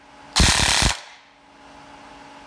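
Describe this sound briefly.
Airsoft electric gun gearbox with JG 18:1 gears cycling on full auto.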